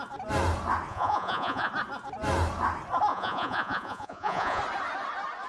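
Laughter that repeats in a loop about every two seconds, each repeat opening with a low thud. About four seconds in, the sound changes to a denser, duller stretch of laughter.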